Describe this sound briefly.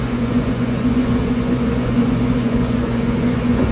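Steady low hum of a kitchen fan or appliance motor, with a few light clicks of a utensil against the pan scattered through.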